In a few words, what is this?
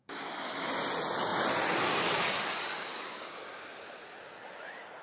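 jet aircraft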